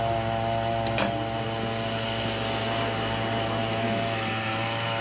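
A machine running with a steady, unchanging hum, with a single light click about a second in.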